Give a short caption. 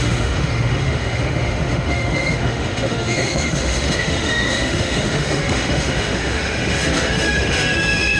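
Metra commuter train of bilevel coaches passing.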